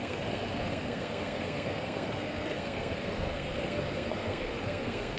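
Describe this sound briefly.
Small waterfall sliding down a rock face into a pool: a steady, even rush of water.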